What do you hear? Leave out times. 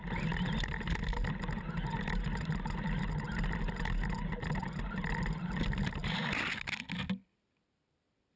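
Axial Wraith radio-controlled rock racer driving through snow, heard through a camera mounted on the truck: its electric motor and drivetrain running, with rumble and buffeting on the microphone.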